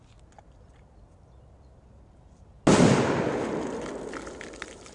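A large firecracker exploding under the water of a shallow bog pond: one sudden heavy bang about three seconds in, followed by the noise of the thrown-up water and spray, fading over about two seconds.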